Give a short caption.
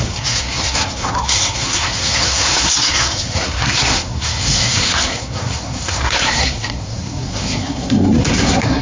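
Paper pages of an activity book being handled and turned, with rustles and small clicks and taps from hands on the card and plastic paint palette.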